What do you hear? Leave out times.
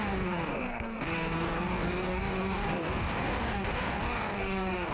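1/5-scale RC off-road truck's motor revving up and down again and again as it is driven, heard from a camera mounted on the truck.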